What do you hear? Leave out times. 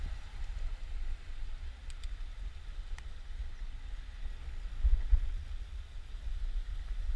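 Wind buffeting the microphone: a low, gusting rumble that rises and falls, with a few faint clicks.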